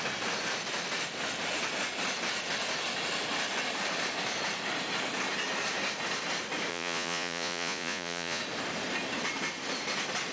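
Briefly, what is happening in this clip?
Union Pacific manifest freight train's mixed cars rolling steadily past: a continuous clatter and rumble of steel wheels on rail. A few brief, faint wheel squeals come through now and then.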